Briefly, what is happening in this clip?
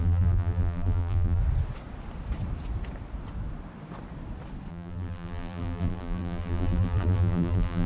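Wind buffeting the microphone in gusts over a stony shoreline.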